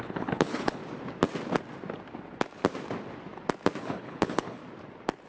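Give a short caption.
A 45-shot kamuro firework battery (cake) firing shot after shot.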